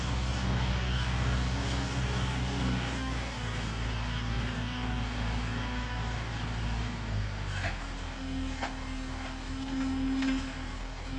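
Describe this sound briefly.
Heavy engine running at a steady speed.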